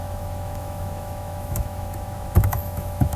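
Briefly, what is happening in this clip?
Typing on a computer keyboard: scattered keystrokes, some in quick clusters of two or three, separated by pauses, over a steady hum.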